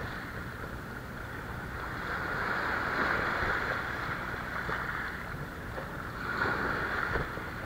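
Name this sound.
waves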